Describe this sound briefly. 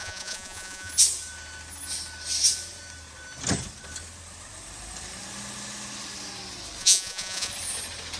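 Garbage truck's Curotto-Can arm tipping and shaking a plastic cart into the front can.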